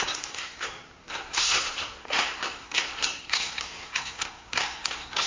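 Socket-wrench ratchet on a long extension clicking in short repeated strokes, about two a second, as a frame-slider bolt is unscrewed.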